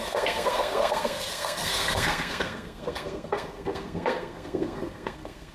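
Water splashing and pouring as a plastic espresso-machine water tank is rinsed out in a stainless steel sink. This gives way about two and a half seconds in to a few light knocks and clicks of the plastic tank being handled.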